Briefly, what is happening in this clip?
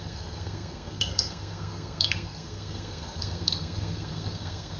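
Hot oil in a kadhai sizzling as lumps of coriander fritter batter are dropped in to deep-fry, over a low steady hum.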